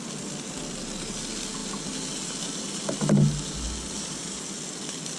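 Food sizzling steadily in a small frying pan on a portable gas camp stove, with one brief loud thump about three seconds in.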